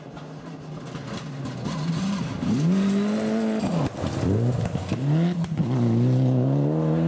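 Mitsubishi Lancer Evolution rally car's engine at full effort on a gravel stage, growing louder as it approaches and passes. The revs climb, drop sharply and climb again several times, with a hiss of gravel spray over the engine.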